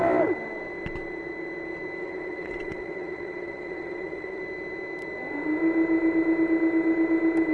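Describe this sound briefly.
Small electric motors whining. A high whine holds steady.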